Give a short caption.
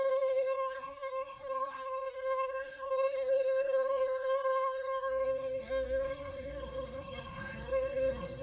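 Outdoor tornado warning siren holding one steady, unchanging pitch.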